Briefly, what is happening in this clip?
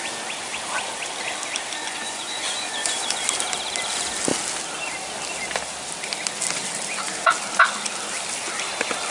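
Wild turkey gobblers calling: a quiet start.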